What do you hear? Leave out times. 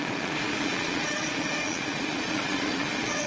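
Multi-spindle CNC mortising machine running steadily, its spindles cutting mortises in wooden rails: an even mechanical noise with a constant hum and a higher steady whine.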